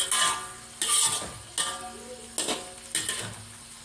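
A metal ladle scraping and knocking against a steel wok as melinjo leaves are stir-fried. The wok rings briefly after each of about six strikes, which stop a little past three seconds in.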